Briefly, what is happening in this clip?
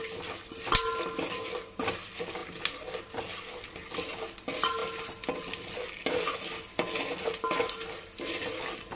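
A steel spoon stirring a tempering of peanuts, chana dal and curry leaves in hot oil in a large aluminium pot: repeated metal scrapes and clinks over a light sizzle.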